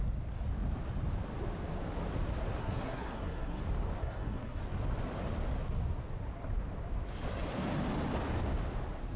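Small waves washing up on a sandy shore, with wind buffeting the microphone. One wave washes in louder about seven and a half seconds in.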